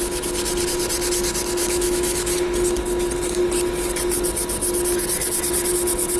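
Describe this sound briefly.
Fine sandpaper rubbed by hand over an Albert-system clarinet's thumb rest: faint, irregular scratchy sanding strokes as the rest is ground down flush so it can't be felt under the thumb.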